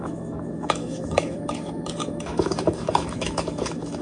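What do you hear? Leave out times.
Kitchen handling sounds of food preparation with a plastic tub and utensils.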